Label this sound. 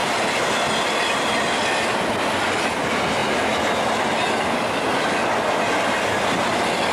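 freight train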